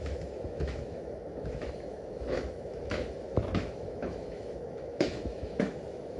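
A person's footsteps walking across a wooden floor: a string of short knocks, irregular and roughly one or two a second, over a steady low background noise.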